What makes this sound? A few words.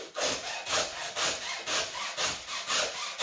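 hacksaw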